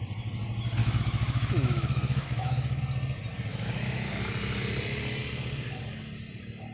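CFMoto 650MT motorcycle's parallel-twin engine running as the bike rides away down the street, loudest about a second or two in and then fading steadily.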